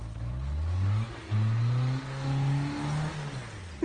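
Mitsubishi Pajero iO's four-cylinder petrol engine revving hard under load on an off-road hill climb. The revs rise, dip briefly about one and a half seconds in, hold high, then fall away near the end.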